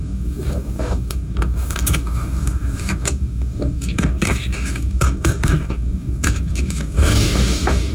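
Trading cards being handled and flipped through: scattered sharp clicks and light scrapes of card stock, with three louder snaps about four and a half to five and a half seconds in and a soft sliding rustle near the end.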